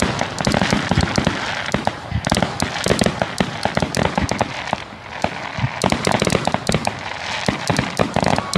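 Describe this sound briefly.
Aerial fireworks display: dense, rapid crackling and popping from glittering crackle shells, with many sharp bangs close together and the loudness rising and falling in waves.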